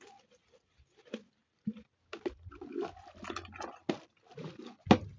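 Hand-washing dishes: a soapy sponge squishing and scrubbing over a plastic item, with water splashing and dripping into a plastic basin in irregular bursts. A single sharp knock just after five seconds is the loudest sound.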